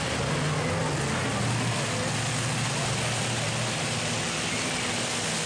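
Demolition derby cars' engines running, a steady low hum under a dense wash of mechanical noise.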